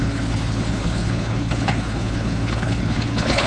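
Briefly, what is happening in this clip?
Hydraulic excavator's diesel engine running steadily under digging load, with a drone whose tone swells now and then as the hydraulics work. Sharp clanks and knocks of the bucket and boom come in bunches.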